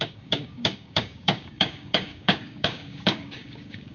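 Hammer striking the wooden planks of a raised goat pen, a steady run of about eleven blows at roughly three a second that stops a little after three seconds in.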